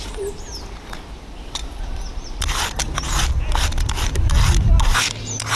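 A hand vegetable peeler scraping the ridges off a ridge gourd in repeated short strokes, a few at first, then quicker and louder in the second half. A low rumble runs under the strokes from about halfway until shortly before the end.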